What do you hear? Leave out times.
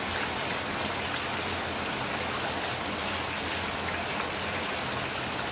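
Steady rain: a dense hiss of falling water with many small, quick drop ticks, holding even throughout.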